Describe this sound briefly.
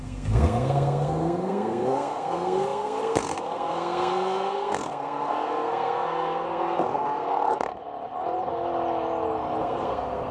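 BMW F85 X5M's twin-turbo V8 through an Eisenmann valved performance exhaust with catless downpipes: a rev that falls back to a low idle.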